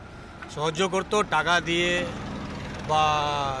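A man speaking Bengali in short phrases, ending in a long drawn-out 'aah' of hesitation. Street traffic noise runs underneath.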